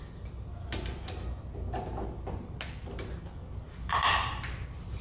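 Light metal clicks and taps as a twist drill bit is fitted into a drill chuck on a metal lathe's tailstock, with a louder ringing metal clank about four seconds in and another knock near the end.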